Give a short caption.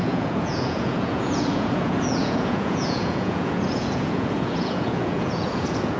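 Small bird chirping.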